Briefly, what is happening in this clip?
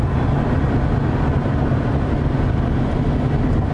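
Steady road and wind noise inside the cab of a 2000 Chevy S-10 pickup converted to electric drive, cruising at freeway speed.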